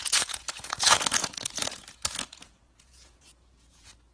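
A trading-card pack's foil wrapper is torn open and crinkled, a dense crackling that lasts about two and a half seconds. After that come a few faint clicks as the cards are handled.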